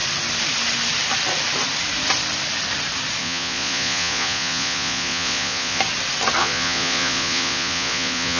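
Chicken pieces, garlic and onion sizzling steadily as they are stir-fried on a hot flat stone-coated griddle pan, with now and then a faint scrape of the spatula.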